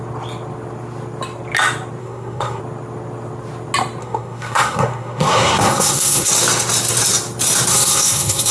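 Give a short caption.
Glass mason jars and their metal lids and screw bands being handled as the rims are wiped and the lids and bands fitted: scattered clinks and taps.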